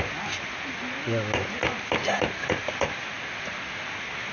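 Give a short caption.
Knife chopping boiled Muscovy duck meat on a wooden chopping block.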